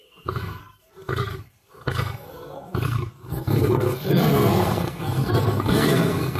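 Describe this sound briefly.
Big cats, a lion and a tiger, roaring during a fight.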